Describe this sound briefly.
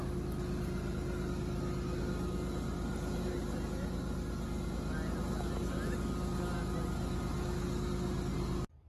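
Diesel locomotives idling: a steady low hum made of several held tones.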